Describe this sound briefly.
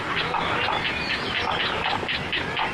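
Birds calling at a nesting colony of herons and great cormorants.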